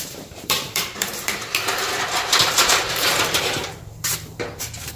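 A run of light clicks and knocks, with a stretch of rustling in the middle, from footsteps and from a tool and ladder being handled.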